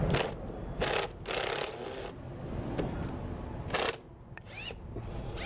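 Cordless impact driver run in five short bursts, backing the screws out of an outdoor light's mounting bracket.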